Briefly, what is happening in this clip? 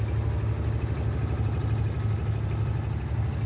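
Tractor engine running at a steady idle, a deep, even drone that holds without revving.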